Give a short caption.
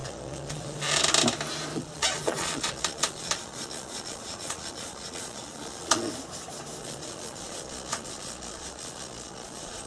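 Cloth rag rubbing sanding sealer into a yew picture frame: a steady scrubbing of cloth on wood with a few light knocks as the frame is handled.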